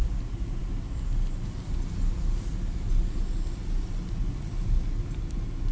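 Steady low rumble of a car driving slowly along a street, heard from inside the cabin.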